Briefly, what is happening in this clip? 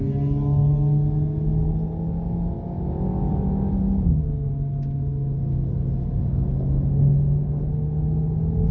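Renault Mégane RS Trophy's turbocharged four-cylinder engine heard from inside the cabin, pulling hard at speed.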